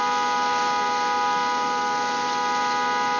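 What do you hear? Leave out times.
Fire engine engine and pump running at pressure to feed hose lines: a loud, steady whine of several held tones that does not rise or fall.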